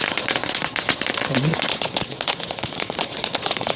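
Field sound of dense, irregular crackling and clicking, with a person's voice heard faintly and briefly about one and a half seconds in.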